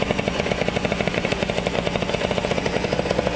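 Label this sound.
moped engine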